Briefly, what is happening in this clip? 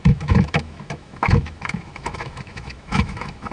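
A grey squirrel's claws scrabbling and tapping on a wooden feeder house close to the microphone: rapid, irregular clicks and scratches.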